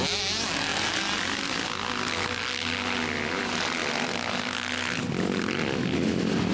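Several motocross bikes running and revving on a dirt track: engines rising and falling in pitch as riders pass close at the start, then a steadier engine note, with a louder burst of engines about four and a half seconds in.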